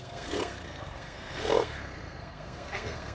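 Motorcycle engine running nearby amid the steady noise of a busy outdoor market, with voices in the background.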